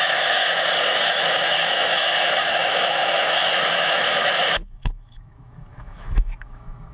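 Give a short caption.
Underwater pressure-washer jet blasting a stainless-steel intake screen with a loud, steady hiss.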